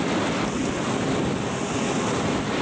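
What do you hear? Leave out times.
Steady rushing noise on the Sky Surfer FPV plane's audio feed in flight. It is like air rushing past, with no clear motor tone and only small dips in level.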